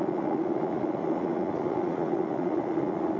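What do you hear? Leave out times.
Boeing 737-800 cabin noise in flight: the steady rush of airflow over the fuselage and the drone of its CFM56-7B turbofans, with a constant hum at its centre and no change throughout.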